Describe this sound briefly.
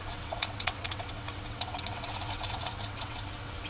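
Kitchen knife slicing tomato and onion on a wooden cutting board: a run of irregular light taps of the blade on the board, over a low steady hum.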